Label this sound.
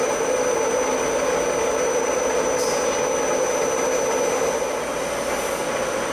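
mixing tank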